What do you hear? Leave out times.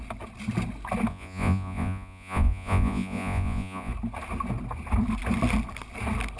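Wind buffeting the microphone of a camera mounted on a small sailing dinghy, with water rushing and slapping along the hull as the boat moves through chop.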